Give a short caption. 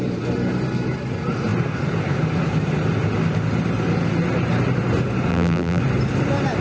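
Bus engine running at highway speed with road noise, heard from a moving bus at night.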